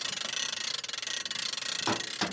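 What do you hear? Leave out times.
T-40AM tractor's air-cooled diesel running steadily, with a few metal knocks as the folded wood chipper is handled and latched for transport.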